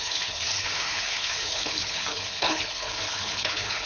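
Marinated chicken pieces sizzling as they fry in hot oil in a kadai, a steady crackling hiss, with a spatula stirring them. A single sharp knock comes about two and a half seconds in.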